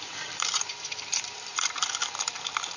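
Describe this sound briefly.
Small plastic parts and a circuit board of a clamp-on current probe being handled and fitted back into its plastic housing.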